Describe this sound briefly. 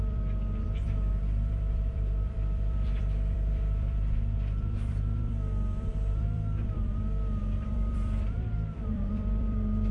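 Volvo EWR150E wheeled excavator's diesel engine running steadily under working load, with a whine that wavers slightly in pitch. A few sharp knocks sound over it.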